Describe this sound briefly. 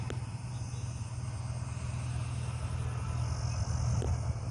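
A steady low engine drone, with a handful of short sharp clicks scattered through it.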